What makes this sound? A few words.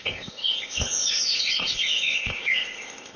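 cow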